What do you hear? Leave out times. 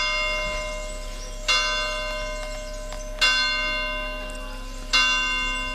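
A church tower bell striking the twelve strokes of noon.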